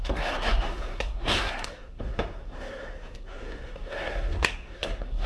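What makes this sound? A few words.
rubbing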